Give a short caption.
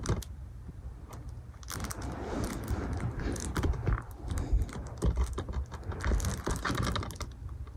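A shrink-wrapped plastic DVD case being handled and turned over.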